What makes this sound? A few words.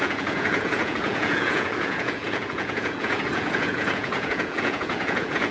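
passenger train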